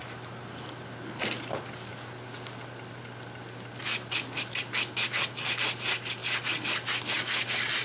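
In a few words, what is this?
paintbrush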